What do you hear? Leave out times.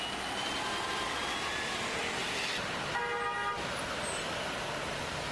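Street traffic noise from passing cars, a scooter and buses.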